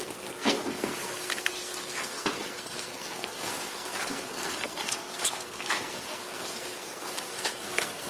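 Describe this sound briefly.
Kitchen clatter: irregular knocks and clicks as whole pollack are handled and shifted in a stainless-steel tray, over a steady hiss.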